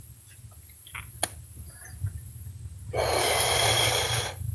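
Mostly quiet, with a few faint clicks and one breath-like exhale lasting over a second, about three seconds in.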